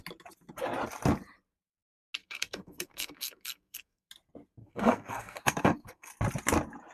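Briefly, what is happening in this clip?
Hand ratchet with a 10 mm socket clicking in quick runs as bolts holding the pool pump's motor to its housing are backed out, in bursts with short pauses between.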